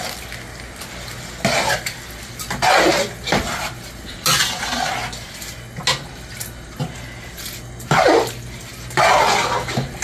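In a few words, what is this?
spoon stirring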